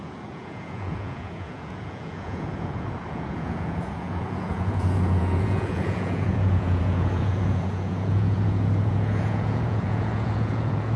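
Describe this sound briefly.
Airbus A330-200 jet engines at takeoff thrust during the takeoff roll.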